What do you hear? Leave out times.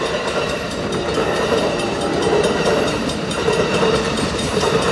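Amtrak Superliner passenger cars rolling through a grade crossing, wheels clattering on the rails, over the crossing's mechanical bells.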